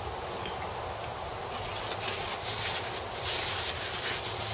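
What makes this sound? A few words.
rag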